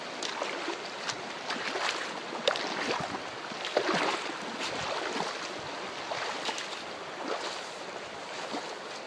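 Irregular splashing steps of a person wading through a shallow mountain creek about eight inches deep, over the steady rush of the flowing water.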